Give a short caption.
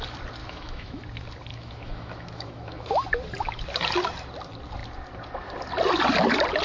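Shallow lake water sloshing and splashing around a camera dipped at the surface while a smallmouth bass is held and released by hand.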